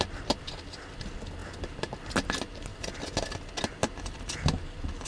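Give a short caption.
A rubber-gloved hand rubbing and scraping a small metal model streetcar shell across a surface, working off old paint that the stripper has softened.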